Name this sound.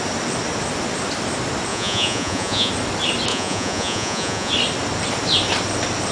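animal chirp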